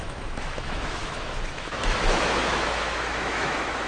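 Small waves washing onto a sandy beach: a soft rush of surf that swells about halfway through, over a low rumble of wind on the microphone.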